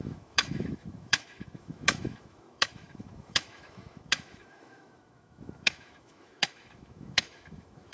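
Hammer striking the top of a steel layout stake, driving it into the ground: sharp ringing blows in an even rhythm, about one every three-quarters of a second. Seven blows, a short pause a little before halfway, then four more.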